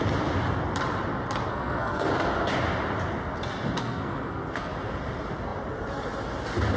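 Ice hockey play on a rink: a scatter of sharp clacks of sticks and puck over a steady rink background noise.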